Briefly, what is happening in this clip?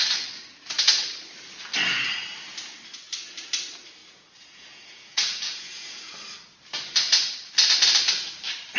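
Heavy, forced breaths and short grunts of effort from two men straining against each other in an arm-wrestling bout.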